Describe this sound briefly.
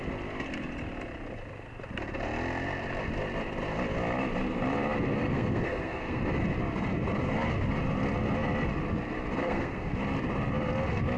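Dirt bike engine running along a trail, its revs rising and falling with the throttle.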